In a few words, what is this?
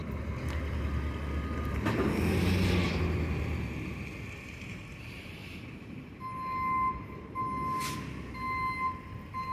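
garbage truck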